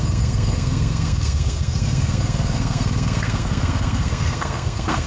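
An engine running steadily, a low rumble, with a few short sharp clicks over it.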